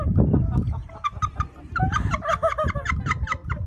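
A rapid string of short, high clucking calls starting about halfway through and repeating several times a second, over some low rumbling noise in the first second.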